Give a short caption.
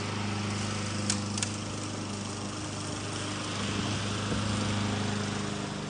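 Honda walk-behind lawn mower's single-cylinder four-stroke engine running steadily while cutting grass, its hum swelling and fading as the mower moves toward and away across the lawn.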